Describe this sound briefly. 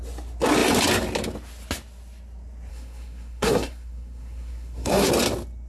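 A plastic rodent bait station scraped and clattered across a concrete floor as it is pulled out and handled: about five short scrapes.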